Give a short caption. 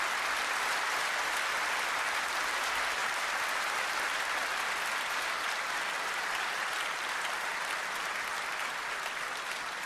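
A large audience in a big hall applauding.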